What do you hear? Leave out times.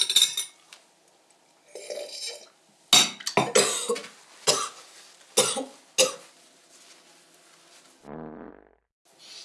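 Cutlery clinking and scraping on a plate in irregular clicks, with several louder bursts of noise in between.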